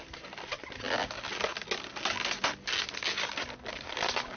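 Inflated latex modeling balloons rubbing and squeaking against each other and against fingers as the twists of a balloon animal are pushed and adjusted. It comes as an irregular run of short scrapes and squeaks, close and loud.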